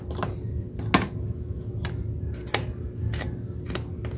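Scattered light clicks and taps of a hand tool on a motorcycle engine's metal casing during cleaning, about one every half second to a second, the sharpest about a second in, over a faint low hum.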